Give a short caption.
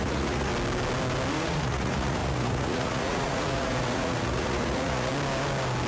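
Off-road race buggy's engine heard from inside the cockpit while racing, loud throughout.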